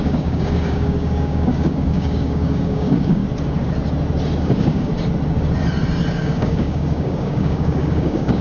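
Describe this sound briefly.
Express train running noise heard from inside a carriage as the train gathers speed: a steady low hum with a faint whine that rises slowly in pitch, and scattered clicks of the wheels on the rails.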